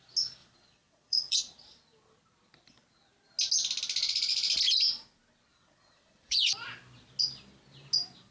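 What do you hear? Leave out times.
A female lovebird's shrill calls, calling for the male.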